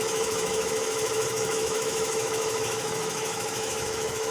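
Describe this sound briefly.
Air compressor running steadily with a constant hum.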